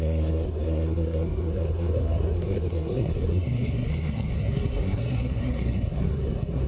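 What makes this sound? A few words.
motorcycle engine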